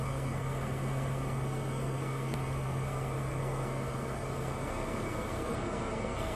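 Steady in-flight cabin drone of a Piper Meridian's PT6A turboprop engine and propeller, heard as an even rushing noise. A low steady hum under it drops away about five seconds in.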